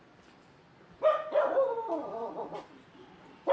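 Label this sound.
dog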